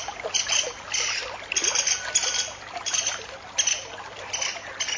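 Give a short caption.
Female woodpecker (pelatuk sampit) giving sharp, high chattering call notes in quick runs.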